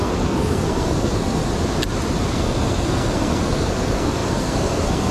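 Steady rush of river water running over rocky shoals.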